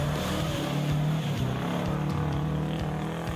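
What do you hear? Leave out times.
Small 4x4 Suzuki Jimny's engine revving hard under load as it claws through deep mud, the pitch rising and falling as the throttle is worked.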